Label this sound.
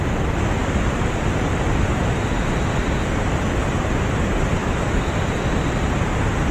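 background noise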